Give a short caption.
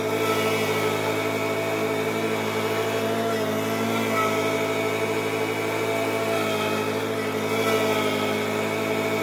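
Lawn mower engine running steadily at an even speed while mowing.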